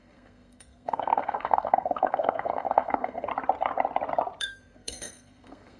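Bubbling as air is blown through a straw into a glass of soapy water, for about three seconds. A few sharp clinks of glass follow near the end.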